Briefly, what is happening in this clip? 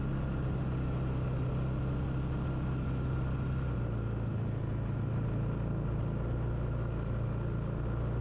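Four-wheeler (ATV) engine running steadily while riding along a woodland trail.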